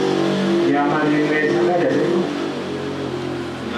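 Indistinct talking with a steady low hum underneath. The talking fades out about two and a half seconds in.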